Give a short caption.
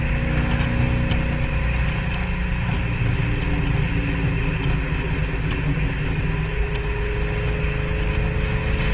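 Supercharged 4.6-litre V8 of a 2003 SVT Mustang Cobra cruising at highway speed, its engine note shifting a little now and then. Heavy wind and road noise come in through the open convertible top.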